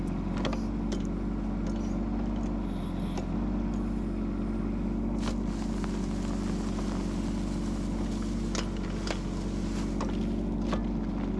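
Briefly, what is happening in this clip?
Bobcat E10 mini excavator's diesel engine running steadily while the bucket digs into the slope, with scattered knocks and scrapes of the bucket against soil, rocks and roots.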